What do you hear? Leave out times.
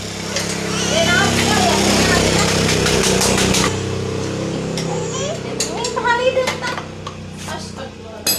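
Young children talking and babbling in the background.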